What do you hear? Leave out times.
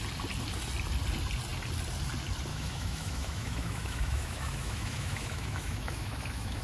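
Steady rushing and trickling of a small garden pond waterfall, with a low, uneven rumble underneath.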